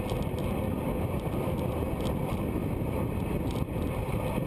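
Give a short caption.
Steady, loud wind noise on a GoPro's microphone while riding a road bike at race speed.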